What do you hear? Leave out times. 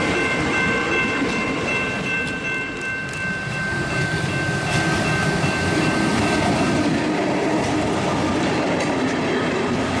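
Melbourne suburban electric trains running past one after another: wheel-on-rail rumble with a steady high whine.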